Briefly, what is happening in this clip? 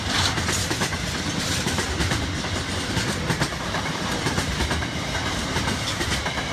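Container wagons of an intermodal freight train rolling past: a steady noise of steel wheels running on the rails, with a continual run of wheel clicks over the rail joints.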